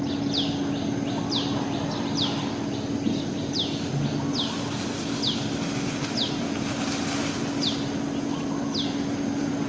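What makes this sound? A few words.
forest ambience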